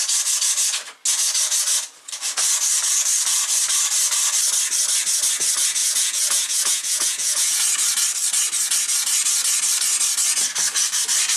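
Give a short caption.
Millers Falls hammer's steel head being wet-sanded by hand with sandpaper on a rubber sanding block: fast, continuous back-and-forth rubbing strokes.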